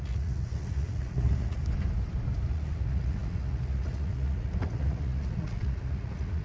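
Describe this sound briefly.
Car driving on a slushy, snowy road, heard from inside the cabin: a steady low rumble of engine and tyres.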